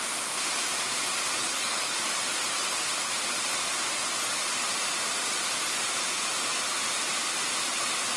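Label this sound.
waterfall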